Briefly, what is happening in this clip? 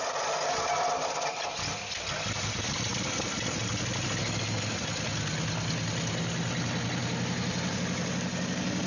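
The 239 cubic-inch flathead V8 of a 1941 Ford pickup, running steadily.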